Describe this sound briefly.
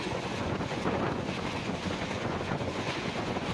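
Express passenger train running at speed, heard from an open coach doorway: a loud, steady rush of wheels on rail and wind, with clickety-clack from the track.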